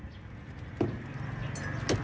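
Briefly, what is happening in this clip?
A block of ice hand-pushed back and forth over the blade of a traditional wooden ice-shaving board.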